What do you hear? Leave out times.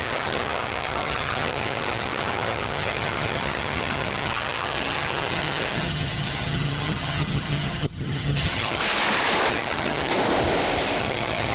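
Surf washing on a beach, with wind buffeting the camcorder microphone at times.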